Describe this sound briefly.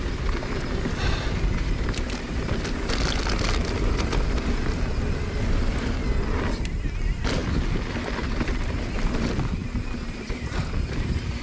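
Mountain bike rolling down a dirt trail: wind buffeting the camera microphone with a heavy low rumble, tyre and frame noise, and a few sharp knocks from bumps.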